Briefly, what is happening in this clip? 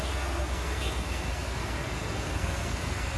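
A vehicle engine idling: a steady, low, evenly pulsing rumble.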